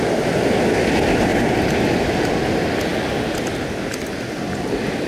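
Ocean surf breaking and washing up the beach, with wind rumbling on the microphone; the noise swells a little a second or two in.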